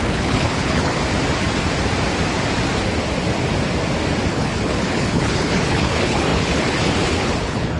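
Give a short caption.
Steady rush of water pouring over the Krka River's waterfalls and cascades, an even hiss with no breaks.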